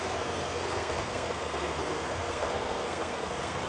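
HO-scale model trains rolling along the track: a steady, even running noise with a low hum beneath it.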